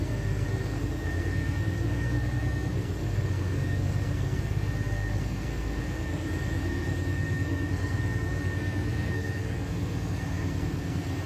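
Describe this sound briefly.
Interior noise of a LiAZ-5292.65 city bus under way: a steady rumble of engine and tyres, with a thin steady whine above it.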